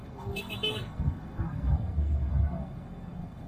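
A vehicle horn toots twice in quick succession about half a second in, over traffic noise and background voices. A heavy low rumble follows, loudest from about one to two and a half seconds in.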